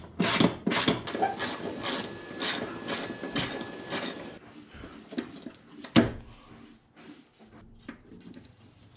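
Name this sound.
ratchet wrench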